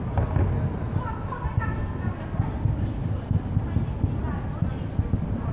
gomes freire, Lisbon, new year 2011
fireworks, people yelling, new year 2011, Lisbon
1 January 2011, 00:02